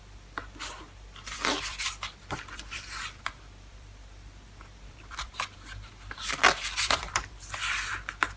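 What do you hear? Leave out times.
Pages of a glossy CD photo booklet being turned and handled, paper rustling and rubbing in short, irregular bursts with a few light taps.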